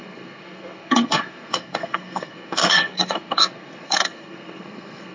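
Metal water bottle being handled and its cap closed: a run of about a dozen sharp clinks and clicks, bunched between about a half and four seconds in.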